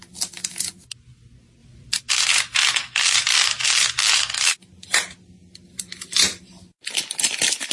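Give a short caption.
Plastic wrapping being peeled and torn off product packaging.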